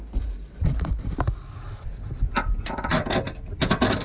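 Metal clicks and scrapes of a transmission-mount through bolt being worked by hand into its hole in the frame rail, over a low rumble of handling noise on the microphone. The clicks come in clusters, thickest in the second half.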